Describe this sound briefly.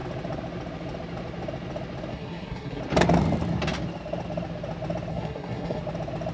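2017 Harley-Davidson Road Glide Special's Milwaukee-Eight V-twin engine under way, its pitch falling and changing as the bike slows, with a few sharp loud bursts.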